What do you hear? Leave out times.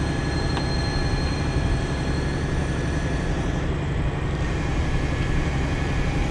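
A large engine running steadily.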